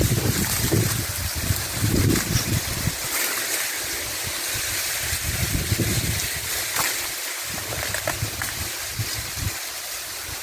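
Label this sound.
grass rustling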